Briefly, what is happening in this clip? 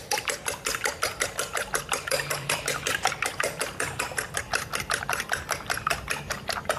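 A fork beating a raw egg in a glass bowl.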